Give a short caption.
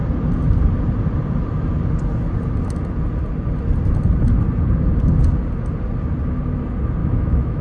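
Cabin noise of a Ford car driving at speed on a main road: a steady low rumble of tyres and engine.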